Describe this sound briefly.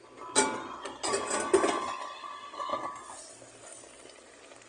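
Water boiling with a steady bubbling, broken by a few loud clattering knocks.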